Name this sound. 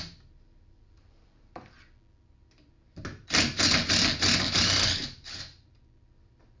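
impact driver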